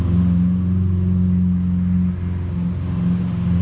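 Lamborghini Aventador's V12 engine idling with a steady low drone.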